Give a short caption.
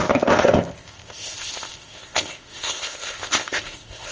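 Plastic snack wrappers crinkling and crackling as monkeys handle and tear at them.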